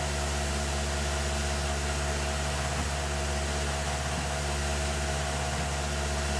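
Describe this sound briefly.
Tormach PCNC 1100 CNC mill running steadily as a small end mill machines a 4140 steel muzzle brake on the fourth axis: a constant machine hum with a steady pitched tone and an even hiss, level throughout.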